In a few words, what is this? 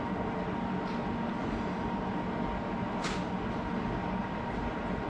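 machine hum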